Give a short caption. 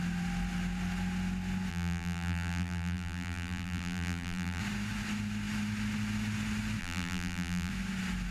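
Race car engine heard onboard under hard acceleration, with wind and road noise. The engine note rises with the revs and drops at gear changes.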